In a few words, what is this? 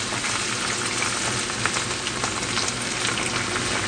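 frying food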